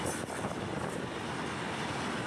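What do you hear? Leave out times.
Twin WAG-9HC electric locomotives sounding one long horn note as they approach.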